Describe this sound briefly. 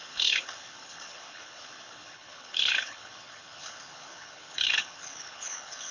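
Short, sharp animal calls, most likely a bird.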